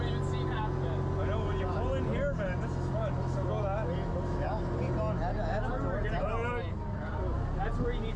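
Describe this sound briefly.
Sherp amphibious ATV's engine running with a steady low drone, its note shifting a couple of times, under voices talking.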